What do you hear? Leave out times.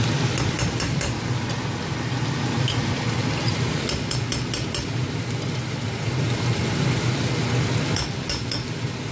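Pork pieces frying in a nonstick pan with a steady sizzle, while a slotted spatula scrapes and taps against the pan in scattered clusters of clicks. A steady low hum runs underneath.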